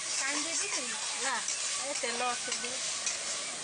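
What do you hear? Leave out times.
Chicken curry sizzling as it fries in a kadai, with a spatula stirring and clicking against the pan in frequent sharp ticks.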